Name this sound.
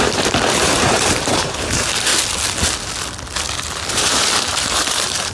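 plastic bag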